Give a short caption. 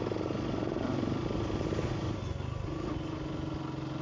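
Motorcycle engine running steadily while riding, heard from the rider's seat.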